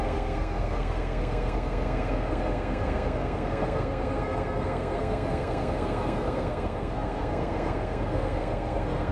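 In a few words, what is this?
diesel locomotive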